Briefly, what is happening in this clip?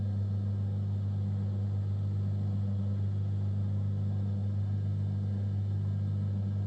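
Metal lathe running, spinning a workpiece fitted with a spider on its faceplate: a loud, steady hum from the lathe's motor and drive.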